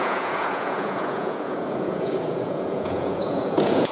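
Hall noise and spectators' chatter echoing in an indoor pelota court, with a few faint knocks and then, near the end, one sharp smack of the pelota ball.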